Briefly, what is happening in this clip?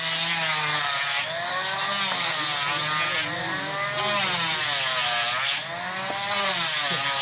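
Handheld electric woodworking power tool spinning up with a rising whine and running at high speed.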